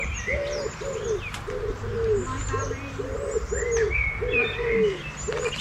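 Birdsong: an even run of short, low notes repeating about three times a second, with quick higher chirps and whistles from other birds over it.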